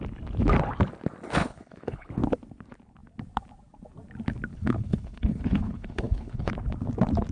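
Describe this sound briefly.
Muffled water churning and gurgling around a camera held underwater, with irregular thumps and surges from the water moving against it.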